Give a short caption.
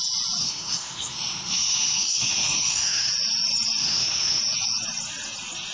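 A cicada gives a loud, harsh buzz in abrupt bursts: the distress buzz of a cicada caught by a cat.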